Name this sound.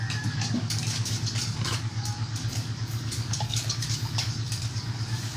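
spoon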